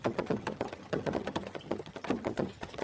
Weipertshausener Straße, Münsing, Deutschland - Rain in the backyard, Muensing - dripping on engine hood
Rain in the backyard, Muensing - dripping on engine hood [I used the Hi-MD-recorder Sony MZ-NH900 with external microphone Beyerdynamic MCE 82]